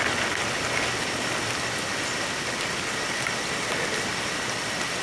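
Light rain falling: a steady soft hiss with a few scattered drop ticks.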